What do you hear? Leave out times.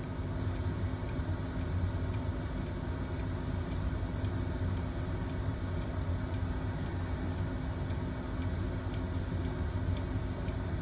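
Air fryer running: a steady fan hum with a low drone and a constant tone, with faint regular ticking over it.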